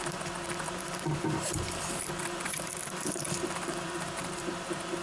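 Pencil scratching across drawing paper in short, irregular sketching strokes, a few of them louder in the middle.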